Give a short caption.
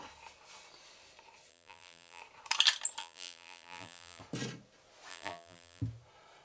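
Light taps, clinks and knocks of hard objects being handled.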